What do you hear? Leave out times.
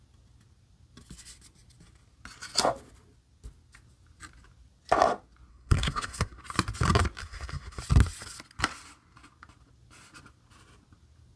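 Cardboard box being opened and handled by hand: the lid and card inserts sliding, scraping and rubbing against each other in irregular bursts with short pauses between.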